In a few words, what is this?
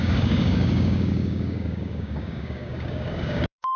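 motorcycle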